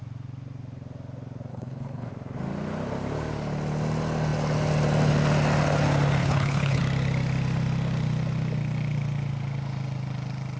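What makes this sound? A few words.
ATV engine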